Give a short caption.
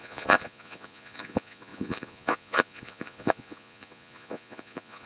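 Clear plastic wrap crinkling and crackling as it is pulled and pressed flat over a sheet, in irregular sharp clicks.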